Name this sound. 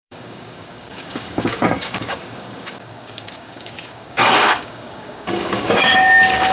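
dishes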